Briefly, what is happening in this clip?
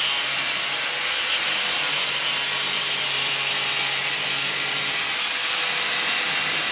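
A steel trowel scrapes and churns thick ceramic tile adhesive in a plastic mixing tub, over a steady loud hiss.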